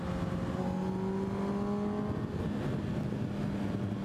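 Motorcycle engine running while riding at road speed, with dense wind and road noise. The engine note rises slightly a second or so in as the bike speeds up a little, then holds steady.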